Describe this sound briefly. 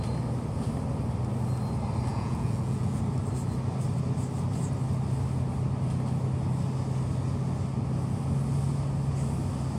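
Bus engine running with a steady low hum, heard from inside the passenger cabin. The bus draws to a stop and idles, and there are a few short clicks.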